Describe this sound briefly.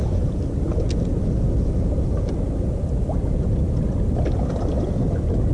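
Steady low wind rumble on the microphone over choppy water.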